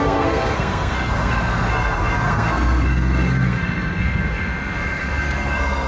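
Low rumble of an unseen diesel freight train on the line, swelling about three seconds in, with steady high-pitched tones held above it.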